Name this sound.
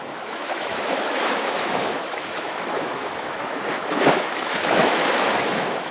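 sea waves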